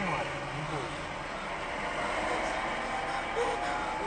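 Steady vehicle running noise, a loud even rush with no breaks, with a faint tone rising slowly in pitch in the second half.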